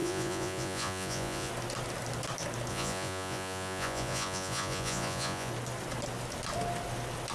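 Typing on an AlphaSmart portable word processor: faint, irregular keystroke clicks, some in quick pairs, with short pauses between them.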